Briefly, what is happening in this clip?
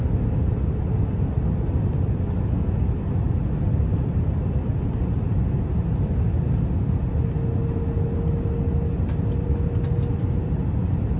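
Airbus A350 cabin noise on approach with the landing gear down: a steady low rush of engines and airflow.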